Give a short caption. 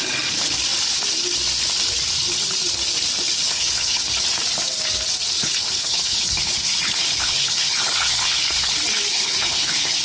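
Butterflied milkfish (bangus) frying in hot oil in a wok: a steady sizzle.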